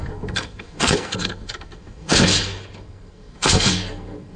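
Nails being driven into a wooden floor joist: three sharp strikes, about 1.3 seconds apart.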